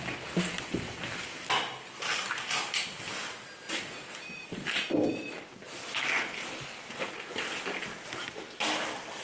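Irregular knocks, scuffs and creaks of people moving about and handling things. The loudest are a thud about five seconds in and a sharp knock near the end.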